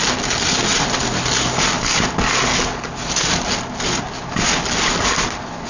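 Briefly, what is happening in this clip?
Clear plastic grow bag crinkling and rustling in irregular bursts as handfuls of sawdust substrate are scooped from a plastic basin and dropped and pressed into it.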